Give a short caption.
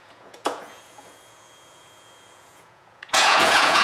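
A 2014 Harley-Davidson Fat Boy Lo's Twin Cam 103 V-twin with Vance & Hines exhaust pipes is started. There are a few clicks and a faint whine.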